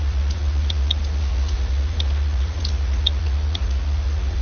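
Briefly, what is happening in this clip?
Scattered single clicks of a computer mouse, about a dozen at irregular intervals, over a steady low electrical hum.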